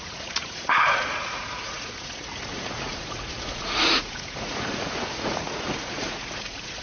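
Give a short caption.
Fountain water splashing steadily into a stone pool.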